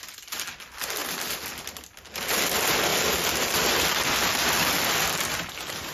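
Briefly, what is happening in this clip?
Plastic garment bag crinkling and rustling as it is handled and pulled off a jacket on a hanger, rising and falling in uneven waves.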